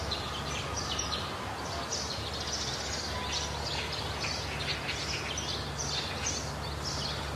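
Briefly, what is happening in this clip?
Outdoor savanna ambience.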